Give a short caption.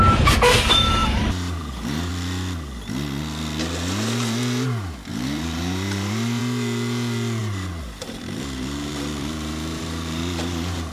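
Dump truck reversing, its back-up beeper sounding over a loud engine rumble.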